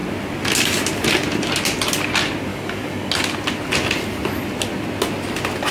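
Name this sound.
handling noise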